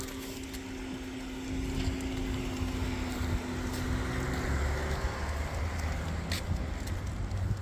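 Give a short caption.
A motor vehicle going by on the road.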